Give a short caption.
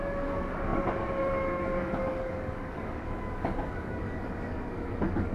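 Running sound inside a Sanyo 5000 series train's motor car: the Mitsubishi MB-3020 traction motors whine over a steady rumble of wheels on rail, the whine falling slowly in pitch as the train loses speed. A few light rail-joint clicks come through.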